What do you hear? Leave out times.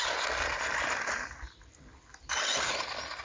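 Traxxas E-Revo brushless RC truck driven in short throttle bursts over paving stones.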